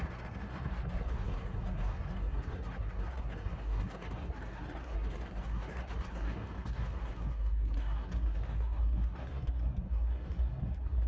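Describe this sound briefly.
Heavy rain drumming fast and densely on a car's roof and windshield, heard from inside the cabin over a deep rumble of the car rolling through flooded streets.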